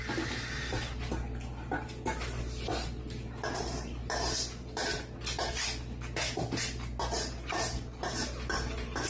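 Metal spoons clinking and scraping against stainless-steel mixing bowls as rice and seasoned bean sprouts are stirred together, in irregular clinks about a second apart.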